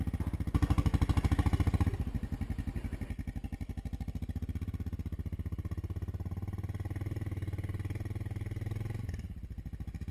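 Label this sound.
motorcycle engine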